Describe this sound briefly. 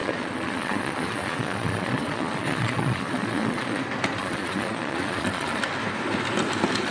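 Märklin H0 model freight train running on metal M-track.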